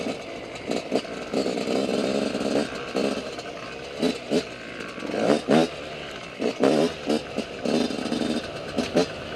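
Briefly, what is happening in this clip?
Dirt bike engine revving up and down while riding a motocross track, with frequent short knocks and rattles.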